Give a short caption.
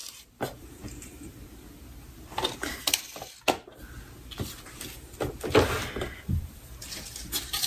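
Small sewing pieces and supplies being handled and put away: irregular rustling and crinkling with scattered light clicks and taps.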